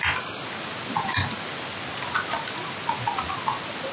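Typing on a computer keyboard: an irregular run of light key clicks, single and in quick little clusters.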